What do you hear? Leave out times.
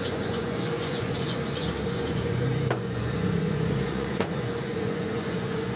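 Gas wok burner running with a steady rush and hum.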